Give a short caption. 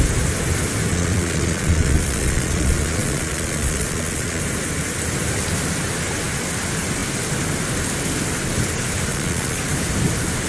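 Heavy rain falling steadily.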